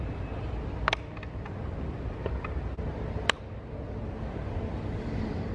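Steady low background rumble, with a smartphone and a small charger being handled on a hard table: two sharp clicks, one about half a second in and one about halfway through, and a few fainter ticks between them.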